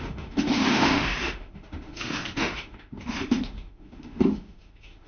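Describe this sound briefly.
Gold metallic gift-wrapping paper being torn and crinkled as a present is unwrapped, in irregular rustling bursts.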